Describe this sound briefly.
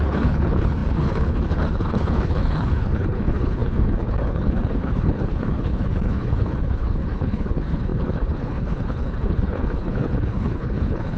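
Yamaha Serow's single-cylinder engine running under way, mixed with steady wind and road noise.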